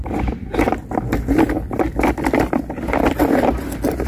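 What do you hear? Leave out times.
Plastic toy fire truck moved by hand across dry soil: irregular crunching and scraping of wheels and plastic on dirt.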